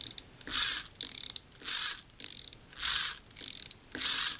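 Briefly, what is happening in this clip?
Black & Decker 2.4-volt cordless screwdriver being hand-cranked by a socket ratchet on its chuck, so that its gearhead motor works as a generator.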